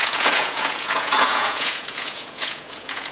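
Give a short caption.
Paper and plastic wrapping crinkling as a bundle of mounting hardware is unwrapped, with small metal nuts and bolts clinking against each other and on the metal flashing plate.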